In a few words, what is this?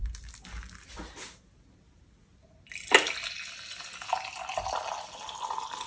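pouring tea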